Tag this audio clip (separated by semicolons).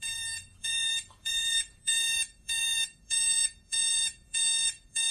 ambiance; clock; field-recording